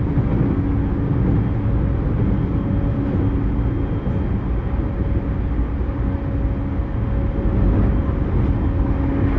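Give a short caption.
Onboard running sound of a JR East E231-series 0 commuter train, heard in motor car MoHa E231-138: a loud rumble of wheels on rail and the car body, with steady humming tones from the traction motors.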